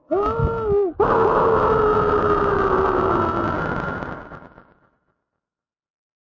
Sound effects > Human sounds and actions
muffled scream
a scream i made with added echo and muffle
pain, scream, yell